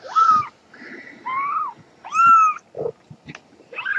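Young kittens mewing: about four short, high-pitched cries, each rising and then falling in pitch, as the litter crawls to its mother to nurse.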